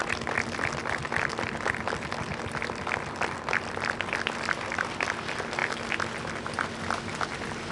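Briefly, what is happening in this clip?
Audience applauding.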